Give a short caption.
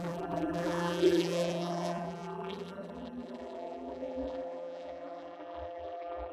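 BMW X3 M40i's turbocharged B58 inline-six through a valved sport exhaust with free-flow downpipes, accelerating hard.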